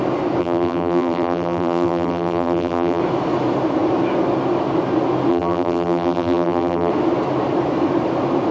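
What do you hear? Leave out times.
Steady cabin noise inside a Boeing 737-800 during its descent: a constant drone of the CFM56 jet engines and rushing airflow past the fuselage, with a low hum.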